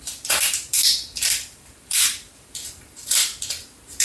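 Foil eye-pad sachets crinkling as they are flipped through one by one in the hands: a series of about six short, irregular crinkles.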